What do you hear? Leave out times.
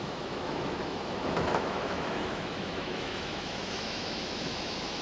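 Stockholm metro C20 train running through a tunnel, heard from inside the car.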